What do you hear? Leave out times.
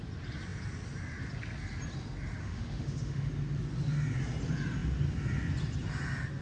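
Outdoor ambience of crows cawing again and again over a low, steady rumble.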